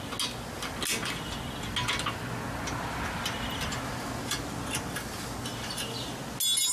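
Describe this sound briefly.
Scattered metal clinks and taps of a screwdriver working against a Lexus IS300 rear brake caliper, prying out the brake pad retaining pin and its clip.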